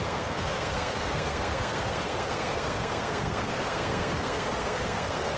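Water rushing and splashing over rocks in a narrow channel, a steady even rush, with ocean surf behind it.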